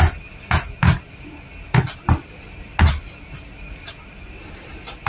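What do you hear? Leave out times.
Hands handling raw potato sausages in a black roasting pan of water.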